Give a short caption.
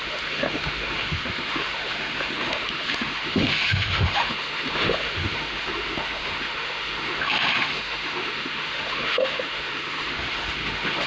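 Steady trickling of running water, with a few brief, louder splashes and knocks.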